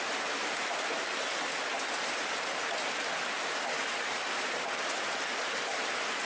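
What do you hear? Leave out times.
Heavy rain falling steadily and splashing onto the ground.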